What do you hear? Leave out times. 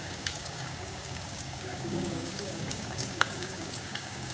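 Besan pakoras deep-frying in hot oil: a steady sizzle with scattered crackles and pops, and a few sharper ticks.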